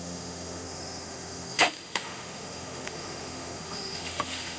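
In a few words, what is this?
bow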